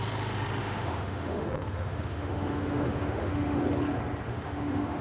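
An engine running steadily, heard as a low, evenly pulsing hum. A higher drone swells and fades over the later seconds.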